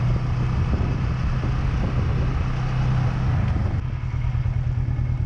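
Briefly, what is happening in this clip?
Motorcycle engine running at road speed with wind and road noise.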